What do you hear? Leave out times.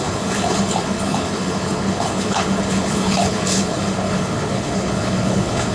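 Hands handling test leads, alligator clips and a small plastic tester box: a few sharp clicks and taps.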